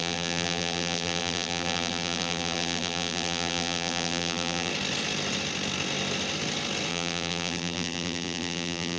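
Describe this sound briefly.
Two-stroke STIHL chainsaws, an MS 261 C-M and an MS 391, idling side by side with a steady engine buzz.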